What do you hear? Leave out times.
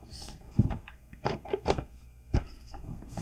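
Board game box and its contents being handled on a table.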